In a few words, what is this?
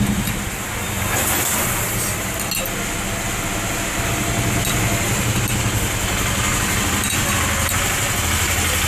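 engine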